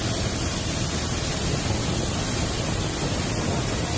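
Steady wind rush on the microphone together with the low running noise of a VW tour car on the move.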